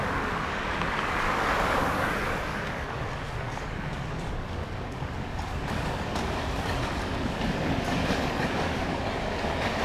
Horses inside tunnel, Bubeneč
While walking towards the Ecotechnical Museum in Bubeneč we were joined by a pair of horses for a while. They were scared of passing cars and the coachman drove the horses into the tunnel. A train was just passing.
19 December 2009